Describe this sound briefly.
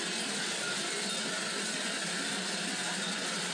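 Many large metal bells worn at the waists of kukeri dancers clanging continuously as the group dances, a dense, unbroken jangle.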